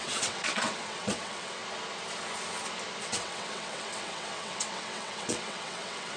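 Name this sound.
hand tools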